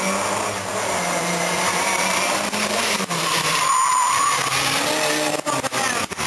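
Car engine revving hard and easing off as the car is driven through tight manoeuvres, with the tyres squealing about three and a half seconds in.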